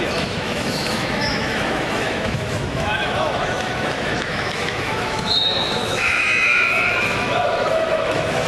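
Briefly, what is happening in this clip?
Indistinct voices echoing in a large gym hall, with repeated thuds and a few short high squeals.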